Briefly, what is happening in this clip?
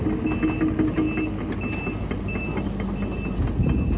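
2019 Case CX130D excavator's diesel engine running steadily while the machine moves.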